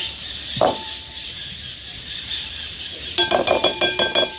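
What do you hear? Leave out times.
A metal spoon knocking against a glass mixing bowl while scooped baked-potato flesh is knocked off into it.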